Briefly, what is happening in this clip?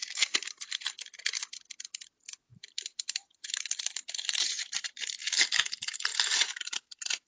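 Foil O-Pee-Chee Glossy card pack wrapper crinkling and tearing as it is peeled open by hand, in two long stretches of dense crackling with sparser crackles between.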